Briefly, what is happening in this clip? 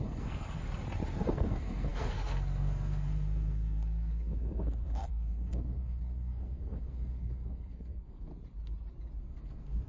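Nissan GQ Patrol 4WD driving along a rough dirt track, heard from inside the cab: a steady engine hum over tyre and body rumble.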